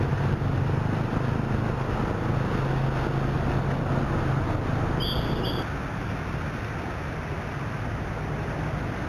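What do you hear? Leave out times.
Road traffic in floodwater: vehicle engines running over a steady wash of noise.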